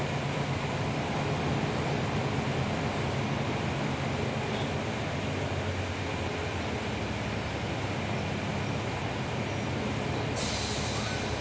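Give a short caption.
Inside a NABI 416.15 transit bus, its Cummins ISL9 inline-six diesel engine runs steadily under road noise. Two short hisses of air come from the bus's air system.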